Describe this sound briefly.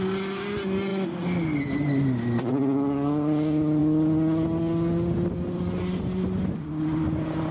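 Rally cars at full speed on a stage, turbocharged engines revving hard. The engine note climbs and drops with quick gear changes.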